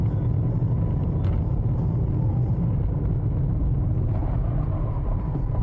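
Steady low drone of road and engine noise inside a car cruising at highway speed, about 90 km/h, heard through a dashcam's microphone.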